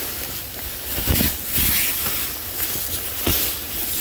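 Soft rustling of hammock fabric and clothing as a person climbs into a hammock, with three brief knocks about a second, two seconds and three and a half seconds in.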